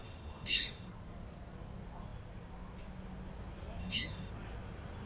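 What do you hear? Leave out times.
Female coleiro (double-collared seedeater) calling.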